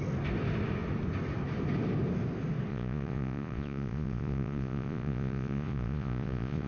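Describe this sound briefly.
Steady low rumble of an Airbus A320's jet engines and airflow, swelling and easing slightly.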